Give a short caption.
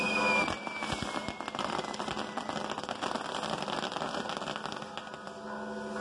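Fireworks on a firework tower burning: continuous crackling and hissing of sparks with many sharp pops.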